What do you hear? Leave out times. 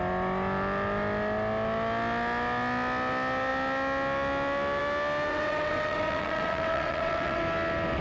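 Honda CBR1000RR's inline-four engine under way with wind rushing past.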